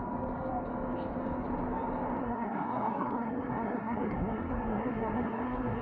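Turbofan engines of a large jet aircraft running: a steady roar with several held whining tones, slowly growing louder.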